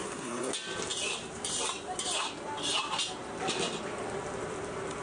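Metal ladle repeatedly scraping and clanking against a large iron wok as fried rice is stirred and tossed, over a steady hiss.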